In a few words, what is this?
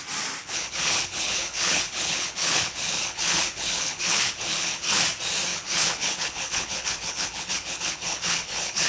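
wire brush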